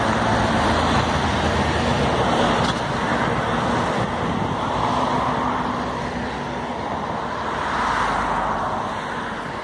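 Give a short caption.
Road traffic passing close by.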